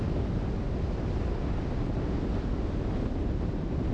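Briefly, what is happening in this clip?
Wind buffeting the microphone over the rush of open-sea waves: a loud, steady, even noise, heaviest in the low end.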